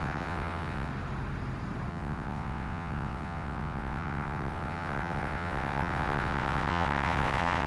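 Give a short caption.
Motor traffic.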